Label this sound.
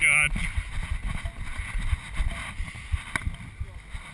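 footsteps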